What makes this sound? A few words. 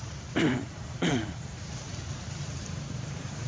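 vocalization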